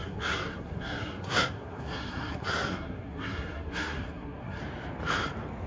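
A hiker's heavy, rapid breathing from exertion on an uphill trail, short breaths coming about every half second to second over a steady low rumble.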